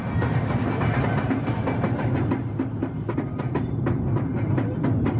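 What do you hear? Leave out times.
Indiana Jones et le Temple du Péril roller coaster train running along its track: a steady rumble with the cars and wheels rattling and clacking.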